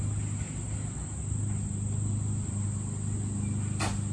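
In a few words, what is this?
insects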